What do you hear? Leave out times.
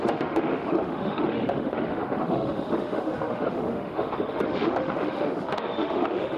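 New Year's Eve fireworks and firecrackers going off all over the city: a dense, unbroken crackle packed with sharp bangs, a few louder reports standing out.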